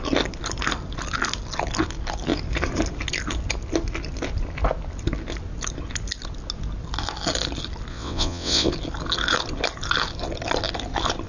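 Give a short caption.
Close-miked chewing of spicy boneless chicken feet and pork skin: a steady run of crunchy, crackling bites mixed with chewing.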